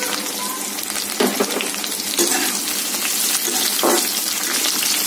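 Onions frying in hot oil in a metal kadai over a high gas flame, with a steady sizzle. A perforated metal spatula stirring them scrapes and knocks against the pan a few times.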